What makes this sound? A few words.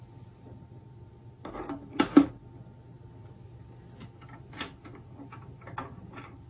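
folding knife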